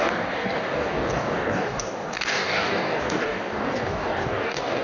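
Hard jai alai ball (pelota) striking the fronton walls and floor during a rally: three sharp cracks about a second apart, over faint voices in the hall.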